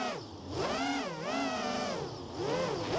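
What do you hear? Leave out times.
Armattan Oomph 2206 2300kv brushless motors and propellers of a racing quadcopter whining in flight, the pitch swooping up and down constantly with the throttle.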